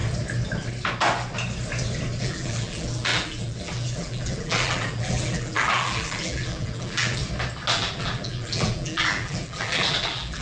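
Kitchen tap running into a sink while raw chicken pieces are rinsed under it, with irregular splashes and clunks about every second, over a steady low hum.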